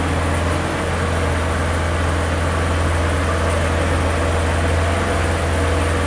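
Mitsubishi 3000GT's V6 engine idling steadily with a constant low hum.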